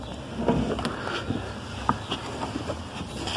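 Scattered light plastic clicks and rustles of a scan-tool cable connector being handled and fitted into the truck's OBD1 diagnostic connector under the dash.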